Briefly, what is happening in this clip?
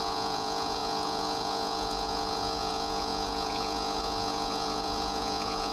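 Noon dual-function capsule coffee machine's water pump running steadily with an even hum, pushing water through on a short cleaning cycle with no capsule or powder loaded.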